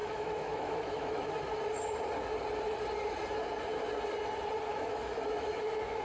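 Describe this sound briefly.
A 1972-era BART legacy train passing at speed without stopping.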